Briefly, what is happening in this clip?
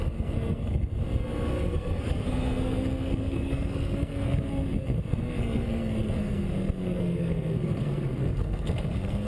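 Lotus Exige's four-cylinder engine heard from inside the cabin at track speed over steady tyre and wind noise, its pitch dipping under braking, climbing and falling again through the corners.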